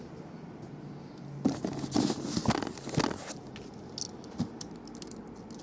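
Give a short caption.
Taped cardboard case being handled and opened: irregular scrapes, crackles and sharp clicks, with a few longer stretches of packing tape and cardboard tearing.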